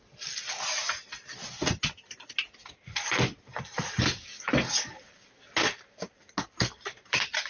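Rummaging through plastic storage bins and bags: rustling of plastic and fabric with irregular knocks and clatters as bins and lids are handled, loudest in a rustling clatter near the end.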